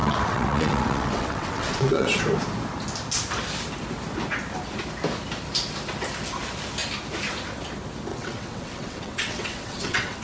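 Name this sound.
cutlery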